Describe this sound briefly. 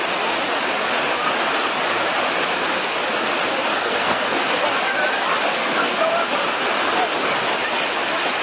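Wave pool running: artificial waves breaking and rushing across the pool in a steady, loud wash of churning water.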